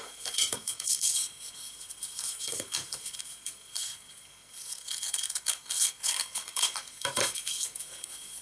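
Cardstock and plastic cutting plates being handled and set down on a craft mat: a run of short rubbing and scraping sounds with light clicks, loudest about a second in and again near the end.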